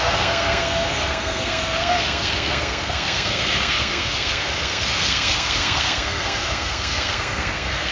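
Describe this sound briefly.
Airbus A319 airliner's jet engines running steadily as it rolls along the runway, an even rushing roar.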